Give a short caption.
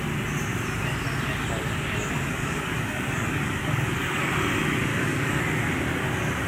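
Steady outdoor background noise: an even low rumble with hiss and no distinct event, like distant traffic.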